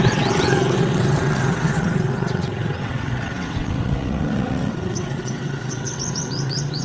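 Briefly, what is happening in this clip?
A bird chirping in two runs of quick, high, repeated calls.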